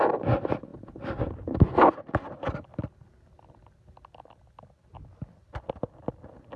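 Handling noise from the phone that is recording: rubbing, scraping and knocks as it is picked up and moved for about three seconds, then scattered light clicks and taps.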